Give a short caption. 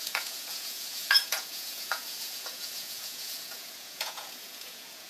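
Sliced onions, green chillies and crushed ginger-garlic sizzling in hot oil in an aluminium pan while a steel spoon stirs them, clinking and scraping against the pan at irregular moments.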